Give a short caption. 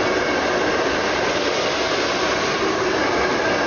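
Handheld hair dryer blowing steadily at close range.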